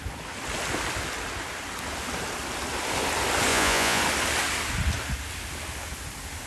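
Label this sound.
ocean waves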